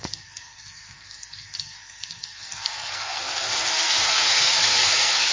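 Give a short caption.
Water poured into a hot frying pan of browned ground beef, hissing and sizzling as it hits the pan.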